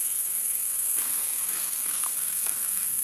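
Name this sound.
insects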